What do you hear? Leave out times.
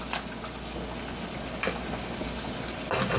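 Kitchen knife slicing eggplant on a bamboo cutting board, each cut ending in a knock on the board. Scattered single cuts come first.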